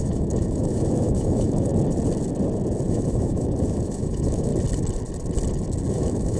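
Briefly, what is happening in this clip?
A vehicle travelling along a gravel road: a steady low rumble of tyres on gravel and running noise.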